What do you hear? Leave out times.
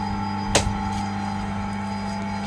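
Electric potter's wheel motor humming steadily.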